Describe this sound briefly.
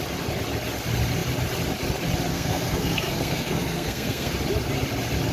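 A vehicle engine running steadily at low speed, a low even hum.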